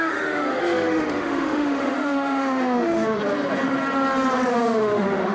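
Le Mans prototype race cars, an Audi R18 among them, passing one after another at racing speed; their engine notes overlap and fall in pitch as each car goes by.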